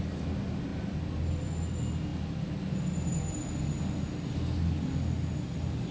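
A steady low hum and rumble, with a few faint, thin high tones about one and a half and three seconds in.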